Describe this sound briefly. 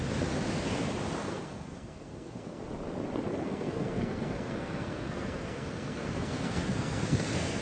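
Small sea waves breaking and washing up a sandy beach.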